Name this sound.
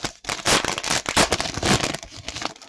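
card pack wrapper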